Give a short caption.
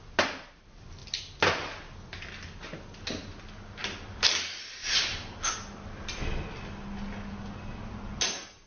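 Irregular metallic clicks and clinks of hand tools and bolts being handled as bolts are taken out of an automatic transmission case, over a faint low steady hum.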